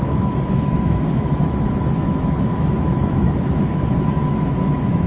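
Cabin noise inside a Beijing medium-low-speed maglev train running along the line: a steady low rumble with a thin, steady high tone running through it.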